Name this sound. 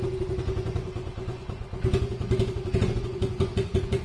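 motorcycle engine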